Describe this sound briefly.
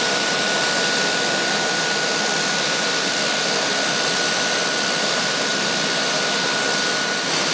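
Several Pilatus PC-9/A turboprops, PT6A engines, idling on the ground with propellers turning.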